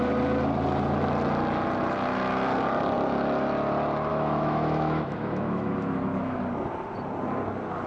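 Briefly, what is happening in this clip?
The 572-cubic-inch (9.4-litre) V8 of a 1970 Dodge Challenger T/A race car at full throttle, its pitch climbing steadily as it accelerates.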